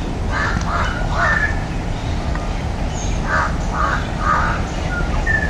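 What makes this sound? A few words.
crow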